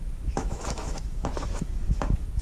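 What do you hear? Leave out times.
Hands handling freshly soldered fuel pump wires and heat-shrink tubing: scattered rubs and clicks, over a steady low rumble.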